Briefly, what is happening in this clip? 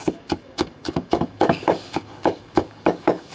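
Knife chopping red bell pepper.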